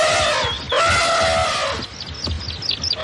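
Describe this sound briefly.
African elephant trumpeting.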